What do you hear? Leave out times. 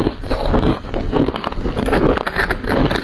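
Freezer frost being chewed, close to the mouth, in a dense run of crisp crunches, together with a metal spoon scraping and digging through heaped frost.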